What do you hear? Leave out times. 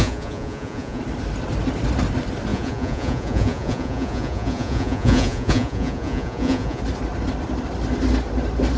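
Ambulance driving, heard from inside its rear patient compartment: a steady low road rumble with scattered knocks and rattles from the box body and fittings.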